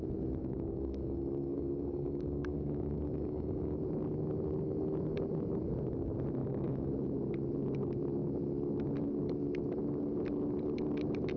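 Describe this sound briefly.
Yamaha Factor 150's single-cylinder four-stroke engine under way with wind rush.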